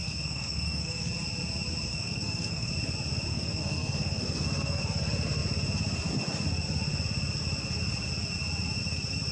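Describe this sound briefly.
Insects droning steadily in a high, unbroken whine.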